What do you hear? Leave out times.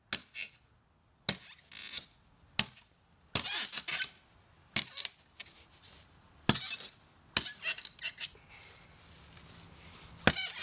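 Cold Steel Bushman knife's steel blade chopping into the edge of a sheet of half-inch plywood.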